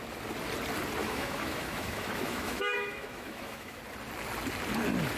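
A vehicle horn gives one short toot a little after two and a half seconds in, over a steady hiss of rain and water on a flooded street.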